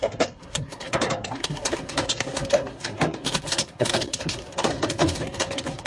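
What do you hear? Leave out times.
Hail pelting a vehicle's roof and windshield, heard from inside the cab: a dense, irregular clatter of hard ticks and knocks over a steady low rumble.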